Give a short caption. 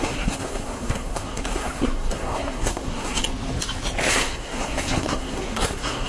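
Biting into and chewing a crusty, chocolate-filled bread loaf, picked up close by a clip-on mic: the crust crackles and crunches in quick irregular clicks, with wet mouth sounds over a steady low hum.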